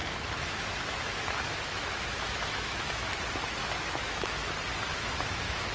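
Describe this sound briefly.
Steady rain falling on leafy undergrowth: an even hiss with scattered sharp ticks of single drops.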